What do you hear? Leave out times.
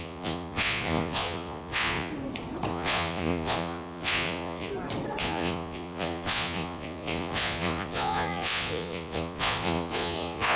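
A solo step routine: a quick, uneven run of sharp hand claps and foot stomps on a stage floor, with a few brief voices between them.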